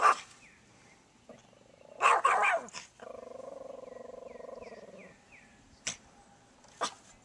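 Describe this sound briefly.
Small dog barking repeatedly and excitedly at a lawnmower. A few spaced barks come first.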